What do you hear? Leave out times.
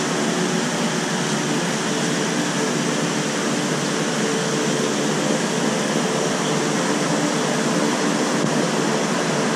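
Steady hiss with a faint hum from running aquarium equipment: pumps, moving water and fans.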